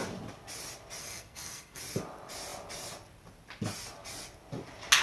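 Aerosol spray paint can hissing in short bursts, about two a second, the loudest near the end, with a few faint knocks in between.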